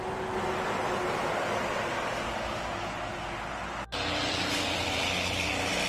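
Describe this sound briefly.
Heavy diesel trucks passing on a highway: steady tyre and engine noise.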